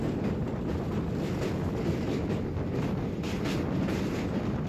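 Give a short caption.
Alaska Railroad train running over a river bridge, heard from on board: a loud steady rumble of steel wheels on the rails with scattered clicks.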